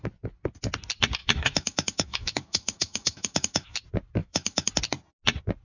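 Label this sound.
Lego bricks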